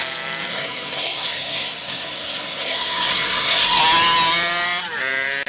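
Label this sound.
motorcycle engine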